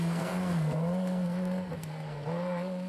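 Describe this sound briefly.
Rally cars on a closed stage revving hard, with the engine pitch rising and falling repeatedly as they brake, change gear and accelerate through a tight junction, and tyres squealing.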